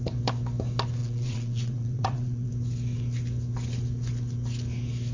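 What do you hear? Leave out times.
Scattered small metallic clicks and scrapes of a screw being driven by screwdriver into a punched hole in a gearbox detent cap, a few ticks sharper than the rest, over a steady low hum.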